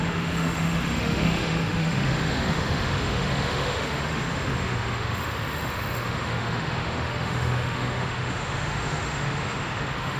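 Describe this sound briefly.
Street traffic.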